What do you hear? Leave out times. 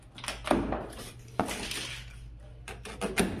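Irregular knocks, taps and scraping rustles of a refrigerator's cardboard and plastic packaging being handled during unboxing, over a low steady hum.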